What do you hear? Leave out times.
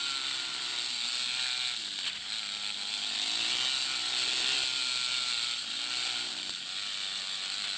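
Dirt bike engines running along a trail, the engine pitch rising and falling again and again as the throttle is worked, with a steady high hiss over it.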